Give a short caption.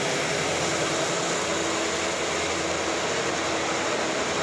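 Diesel-electric locomotive (SRT Alsthom ALS class) hauling a passenger train out of the station.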